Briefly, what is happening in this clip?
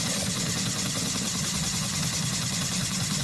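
Lego Power Functions motor driving a Lego pneumatic pump, running steadily with a fast chattering pulse as it pressurises the outrigger cylinders.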